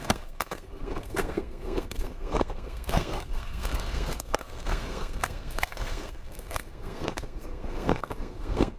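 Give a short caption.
Crunching and chewing of a crisp, layered refrozen shaved-ice cake between the teeth: a dense, uneven run of sharp crackles and crunches.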